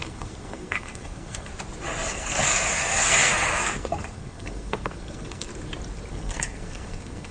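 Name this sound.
pouring water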